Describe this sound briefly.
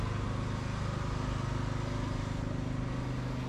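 City street traffic: a motor vehicle engine running close by with a low, steady hum over the general noise of passing traffic.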